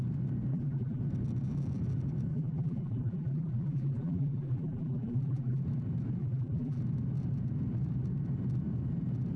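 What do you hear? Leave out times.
Boeing 737-800's cabin noise during the climb after takeoff: a steady, low rumble of its CFM56-7B engines and airflow, heard inside the cabin beside the wing.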